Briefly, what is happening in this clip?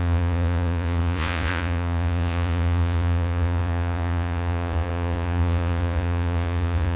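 Steady low machine hum.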